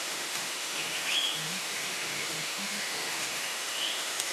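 Steady rain, with a few brief high chirps from birds about a second in and again near the end. A faint, low-pitched voice speaks under the rain.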